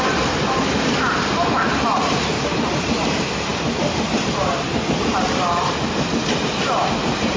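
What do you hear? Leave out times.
Tze-Chiang express push-pull train running through the station at speed without stopping.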